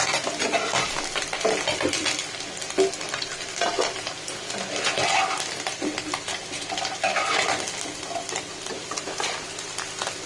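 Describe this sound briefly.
Small whole fish sizzling as they fry in oil in a frying pan, with a spatula repeatedly scraping and knocking against the pan as the crisp-fried fish are turned and lifted out.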